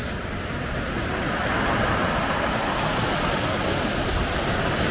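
Ocean surf breaking on a wide beach, a steady wash of waves that swells about two seconds in, with wind rumbling on the microphone.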